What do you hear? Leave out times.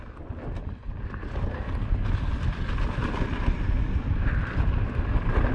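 Wind buffeting the camera microphone with the rolling rumble and rattle of a mountain bike descending a loose dirt trail at speed.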